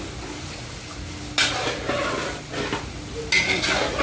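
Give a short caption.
Metal ladle stirring and scraping through simmering kare-kare sauce in a metal wok, with three sharp clanks of the ladle against the pan.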